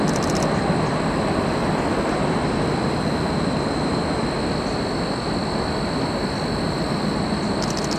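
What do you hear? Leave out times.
Distant freight train rolling across a steel trestle.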